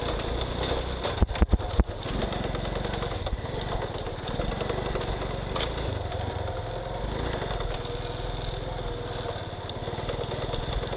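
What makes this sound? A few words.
vehicle engine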